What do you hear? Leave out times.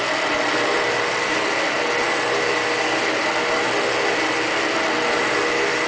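Valve seat machine's spindle running steadily with its cutter cutting a multi-angle valve seat in a cast-iron Ford 460 cylinder head.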